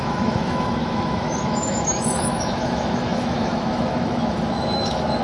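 Steady rumble of a train with a constant low hum and a faint high-pitched whine, unbroken throughout.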